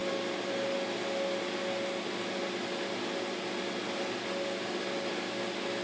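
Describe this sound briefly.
Laser cutter running while its head cuts half-inch birch.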